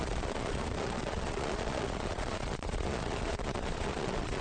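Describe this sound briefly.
Harsh noise wall: a dense, unchanging wall of distorted static at full loudness, with a heavier layer in the lower middle of the range and no rhythm or pauses.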